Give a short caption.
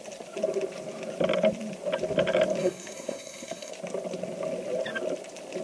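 Muffled underwater ambience picked up by a camera below the surface.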